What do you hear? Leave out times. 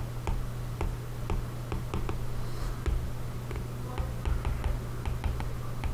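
Stylus tip tapping and clicking on a tablet's glass screen during handwriting.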